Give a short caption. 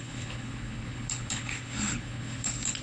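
Three pairs of faint, sharp clicks, irregularly spaced, over near silence.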